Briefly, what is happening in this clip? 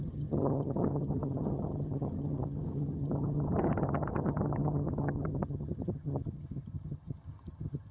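Wind buffeting the microphone of a camera on a moving bicycle: a rumbling noise that swells and fades in three long surges.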